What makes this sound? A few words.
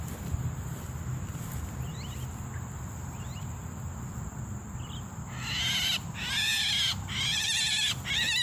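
myna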